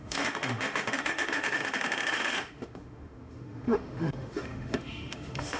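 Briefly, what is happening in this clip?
Dishes and utensils clinking and tapping on glass bowls at a dining table, over a steady low hum.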